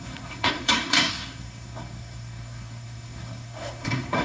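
A long metal stirring paddle knocked three times against the rim of a large black jambalaya pot, sharp clanks about a quarter second apart, followed by a steady low hum and two lighter knocks near the end.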